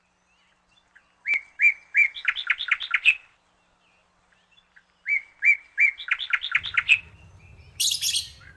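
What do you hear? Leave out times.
Masked lovebird chirping.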